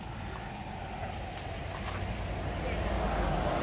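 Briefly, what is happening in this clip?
A road vehicle driving past.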